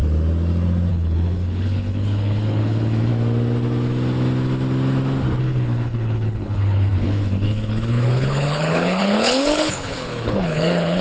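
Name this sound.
car engine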